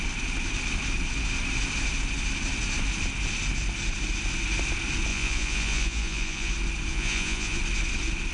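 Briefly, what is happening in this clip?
Car driving at steady road speed, heard from a camera mounted on its hood: engine and road noise under a heavy low wind rumble.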